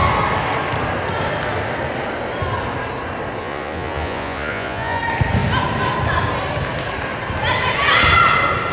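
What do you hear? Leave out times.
Indoor volleyball rally: sharp thumps of the ball being served, passed and hit, with players' short shouted calls and background voices echoing through a large sports hall.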